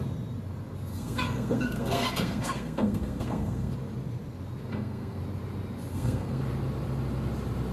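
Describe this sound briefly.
XCMG XE215C hydraulic excavator's diesel engine running steadily as the machine tracks up onto a lowbed trailer, its steel tracks clanking and knocking against the trailer's steel ramp and deck in repeated bursts.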